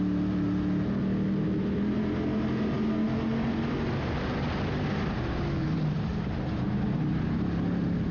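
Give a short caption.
Dirt-track sportsman modified race car's engine at racing speed, heard from inside the cockpit.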